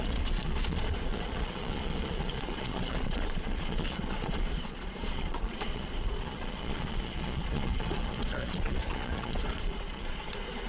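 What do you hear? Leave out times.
Gravel bike rolling over a rocky dirt trail: the tyres crunch over gravel and rock, with a continuous run of small rattles and ticks from the bike. Wind buffets the microphone, giving a steady low rumble underneath.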